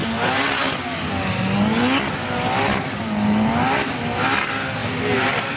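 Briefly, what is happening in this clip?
High-boost turbocharged Toyota engine revving hard during a burnout, its pitch repeatedly rising and falling as the throttle is worked. The rear tyres are screeching as they spin against the track.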